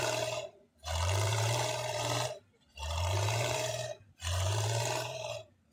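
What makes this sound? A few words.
tractor engine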